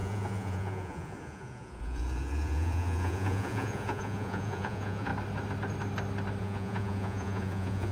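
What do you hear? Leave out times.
Caterpillar D6R XL bulldozer's diesel engine working hard as the dozer pushes soil, holding a steady note.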